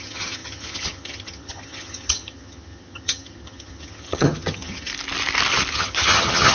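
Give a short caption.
Plastic bubble mailer being handled and opened by hand.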